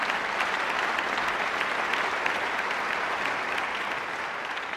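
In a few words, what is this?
applause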